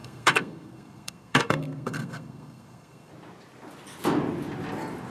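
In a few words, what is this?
sheet metal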